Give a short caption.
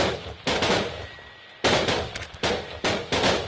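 Shots from scoped AR-style semi-automatic rifles fired prone off bipods in a shooting-shed stage, each a sharp crack with a short ring.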